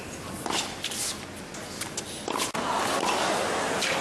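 Tennis rally on a hard court: a few sharp racket strikes of the ball and scuffing shoes, over the low, steady hush of an arena crowd.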